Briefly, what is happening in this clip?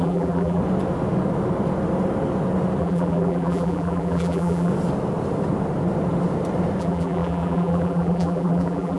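Car heard from inside the cabin while driving slowly: a steady engine hum with road and tyre noise, and a few brief clicks and knocks from the car over the bumpy road.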